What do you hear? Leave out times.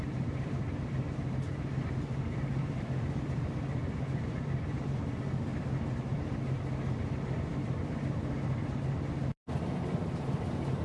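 Steady low drone of a ship's diesel engine running at cruising speed over a constant hiss.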